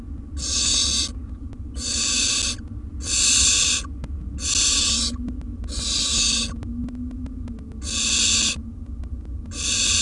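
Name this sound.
barn owl chick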